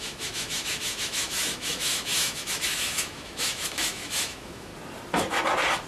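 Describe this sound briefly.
Paintbrush scratching and dabbing on rough watercolour paper.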